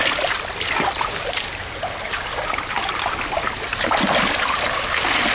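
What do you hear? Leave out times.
Shallow water splashing and trickling, with irregular louder splashes over a steady running of water.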